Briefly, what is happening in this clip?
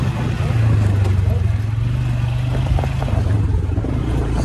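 Engine of a small ride-on vehicle running steadily under load over a rough track, its low note rising and falling with the throttle.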